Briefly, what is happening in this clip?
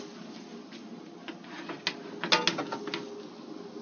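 A serving utensil clinking and scraping on a metal baking sheet as baked meatballs are lifted off and added to sauce in a crock pot.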